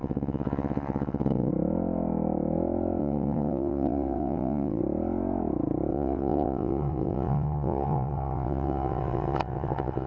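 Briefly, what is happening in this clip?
Enduro motorcycle engine running.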